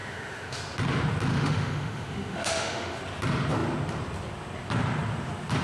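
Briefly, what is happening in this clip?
A volleyball being struck and bouncing on a gym floor.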